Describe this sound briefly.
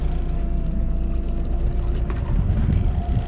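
Outboard motor running steadily at trolling speed, a constant low hum with a steady whine. A few knocks on the boat.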